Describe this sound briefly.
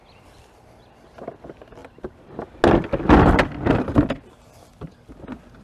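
A Keter plastic folding workbench being opened out.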